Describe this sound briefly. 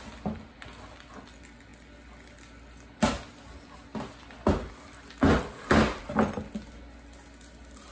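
A wooden cutting board and a skillet knocking and clattering against a stainless steel counter as the pastry is flipped out of the pan onto the board.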